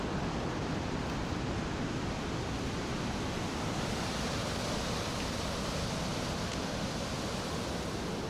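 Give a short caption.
Rough sea surf breaking on a rocky shore, heard as a steady, loud rush of noise mixed with wind on the microphone.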